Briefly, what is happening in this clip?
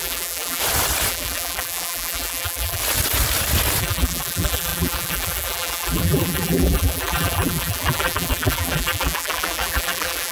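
Steady sizzling of chicken frying in a steel pan over a high-pressure propane burner, with clusters of clatter and crackle a few times as frozen stir-fry mix and peas are tipped in and stirred. Wind rumbles on the microphone.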